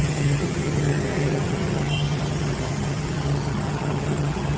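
Steady street traffic: motorcycles and motorcycle-sidecar tricycles running past, a continuous low engine hum with road noise.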